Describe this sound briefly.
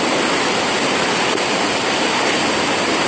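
River water rushing steadily over rocks, a constant even rush.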